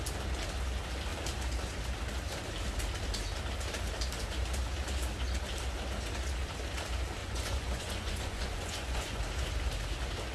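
Spring rain falling steadily on a pressure-treated wooden deck, with many separate drops ticking against the boards over the even hiss of the rain. A steady low rumble runs underneath.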